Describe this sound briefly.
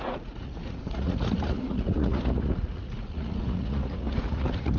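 Mountain bike descending a dirt singletrack: wind buffeting the microphone over the rush of tyres on packed dirt, with rattles and knocks as the bike runs over bumps.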